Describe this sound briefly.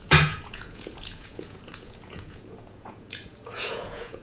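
A hand squishing and mixing rice soaked in water (pakhala bhaat) in a glass bowl.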